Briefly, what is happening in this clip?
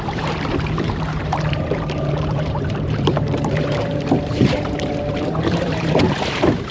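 Kayak on the water: irregular splashes of water and knocks against the hull.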